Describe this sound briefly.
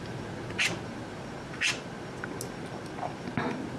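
White paint marker drawing quick whisker strokes on an acrylic-painted surface.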